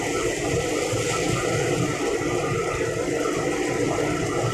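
Chicken pieces sizzling in hot oil in a frying pan, a steady hiss.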